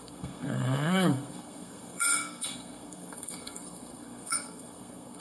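A metal fork clinks against a dinner plate: one sharp clink a little after two seconds, then fainter clicks. About a second in there is a short closed-mouth hum that rises and then falls in pitch while she chews.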